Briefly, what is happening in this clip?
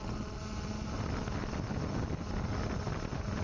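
3DR Solo quadcopter's electric motors and propellers running with a steady buzzing hum, heard from the camera on the drone itself, with wind rushing over the microphone.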